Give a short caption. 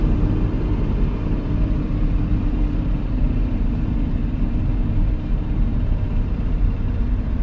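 Steady low rumble with a faint hum from a train standing at a railway platform.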